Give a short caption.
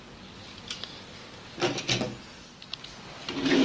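Pull-back spring motor of a plastic building-block toy truck whirring and clicking in several short bursts as the truck is pulled back and let go on a wooden table, with clicks from the plastic bricks being handled.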